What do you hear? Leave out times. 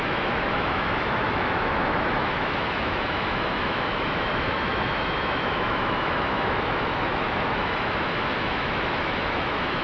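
Eachine Wizard X220 FPV racing quadcopter in flight, heard from its onboard camera: motors and propellers whining over a dense rushing noise, the pitch rising and falling as the throttle changes.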